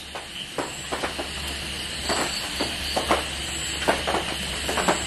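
Chicken leg quarters sizzling on a charcoal grill over hot coals: a steady hiss with irregular crackles and pops, the freshly turned side searing.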